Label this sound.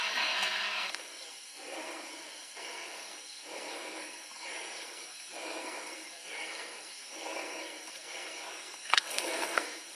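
footsteps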